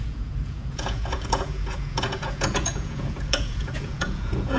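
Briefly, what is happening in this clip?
Small metal parts and hardware of a telecom power assembly being handled by gloved hands.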